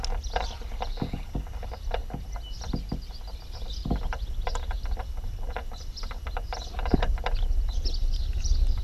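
Underwater creek ambience picked up by a submerged camera: a steady low rumble with many irregular sharp clicks and ticks.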